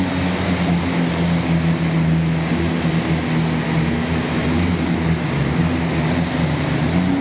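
Diesel engine of a sport-class pulling truck running hard at high revs, a loud steady drone that rises a little in pitch near the end.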